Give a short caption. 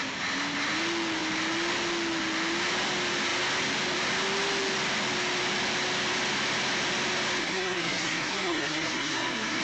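Loaded Mercedes-Benz Actros log truck's diesel engine running.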